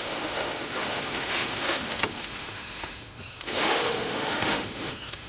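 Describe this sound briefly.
Plastic masking sheeting crinkling and rustling as it is pulled and bunched off a boat hull, with masking tape peeling away.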